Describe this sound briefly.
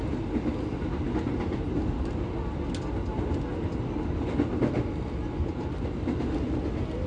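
KRL Commuterline electric train running at speed, heard from inside the carriage: a steady rumble of wheels on rail, with a few sharp clicks along the way.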